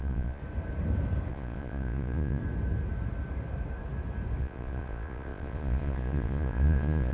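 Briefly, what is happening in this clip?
Two 422 class diesel-electric locomotives hauling a loaded oil tank train, their engines a low rumble that grows louder as they approach, with a steady high whine over it.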